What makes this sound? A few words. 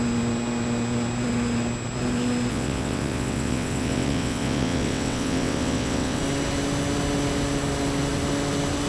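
model airplane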